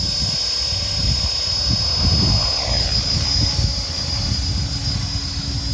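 Electric RC helicopter, a flybarless Align T-Rex 450 clone with its motor at full throttle, hovering close by. A constant high screech from the motor and transmission rides over the main rotor's low, uneven thumping.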